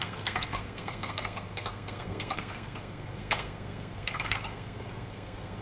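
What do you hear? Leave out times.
Computer keyboard typing in short runs of keystrokes with pauses between, over a low steady hum.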